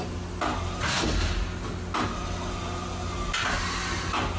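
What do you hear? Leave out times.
Awea BM-1600 50-taper machining center doing an automatic tool change on its 24-tool side-mount tool changer.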